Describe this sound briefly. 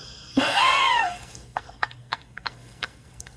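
A dog licking a person's face: soft wet smacking and snuffling, with small clicks.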